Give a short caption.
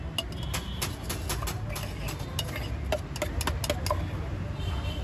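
Irregular light clicks and taps of a steel knife against a steel chutney tin while green chutney is scooped onto toast, over a steady low background rumble.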